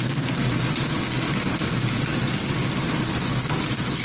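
Diced carrots, garlic and meat sizzling in oil in a frying pan, with a few light clicks of a wooden spatula stirring them.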